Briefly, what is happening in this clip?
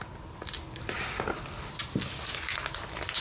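Paper sticker sheets rustling, with many short irregular crackles as stickers are peeled from their backing and pressed onto notebook pages.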